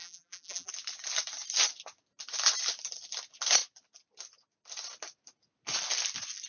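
Foil wrapper of a Contenders football card pack being torn open and crumpled, a run of irregular crinkling and tearing rustles.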